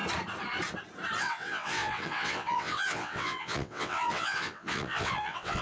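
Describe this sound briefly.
A flock of chickens clucking.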